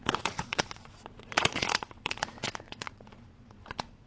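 Thin clear plastic packet crinkling as fingers open and handle it: a run of sharp crackles, densest in the first two seconds and thinning to a few scattered crackles toward the end.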